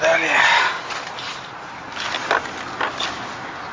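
A short wordless voice sound, then several light clicks and knocks from handling in a car's interior.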